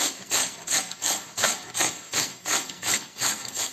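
White radish (mooli) grated lengthwise on the coarse side of a stainless steel box grater: quick, even rasping strokes, about three a second, dying away near the end.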